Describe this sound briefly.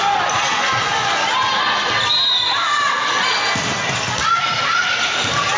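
Echoing gym sound of a volleyball match.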